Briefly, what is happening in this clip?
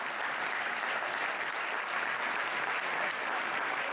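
Large audience applauding steadily after a stage dance.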